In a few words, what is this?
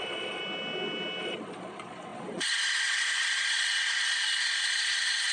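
stepper motor, drill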